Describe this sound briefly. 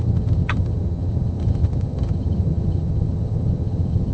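Car driving, heard from inside the cabin: a steady low rumble of engine and tyres on the road.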